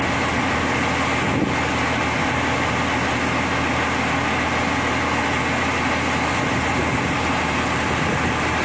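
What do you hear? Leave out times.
SANY STC300TH truck crane's diesel engine running steadily.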